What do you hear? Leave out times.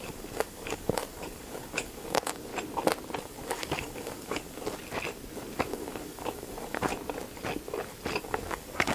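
Close-miked chewing of pork-belly gimbap, a seaweed-wrapped rice roll with lettuce and pickled radish, with many small wet clicks and crunches.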